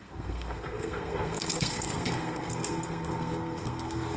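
Two German shepherd puppies play-fighting, with low growling throughout and a few sharp clicks about one and a half seconds in.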